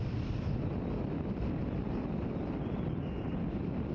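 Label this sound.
wind noise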